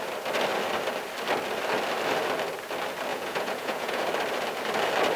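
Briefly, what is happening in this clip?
Rain falling steadily on the roof and windshield of a 1974 Valiant, heard from inside the cabin: an even hiss with countless small drop hits ticking on the glass and metal.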